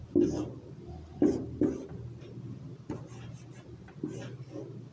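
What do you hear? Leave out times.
Marker pen scraping and squeaking on a whiteboard in a string of short strokes as straight lines are drawn, about eight in all.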